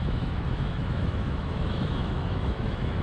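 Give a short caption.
A car driving at speed on an expressway: a steady road and wind rumble heard from the moving car.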